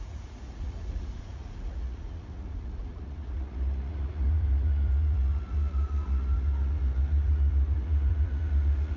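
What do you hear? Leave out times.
Class 158 diesel multiple unit idling at a station platform, its underfloor diesel engines running with a steady low rumble.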